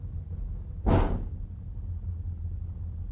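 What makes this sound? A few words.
whistle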